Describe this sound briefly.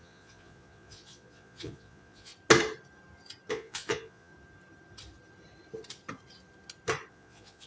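Irregular knocks and taps as tomatoes are sliced with a knife over a plastic blender jar and the pieces drop into it, the knife and tomato striking the jar.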